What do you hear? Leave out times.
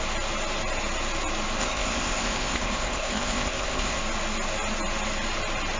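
Steady background hiss with a faint thin high whine running through it, and no distinct events.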